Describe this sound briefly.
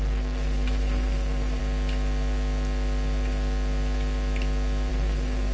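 Steady electrical mains hum with a ladder of overtones, picked up by the recording microphone. A few sharp clicks, some in quick pairs, come from keys being struck as numbers are typed into the spreadsheet.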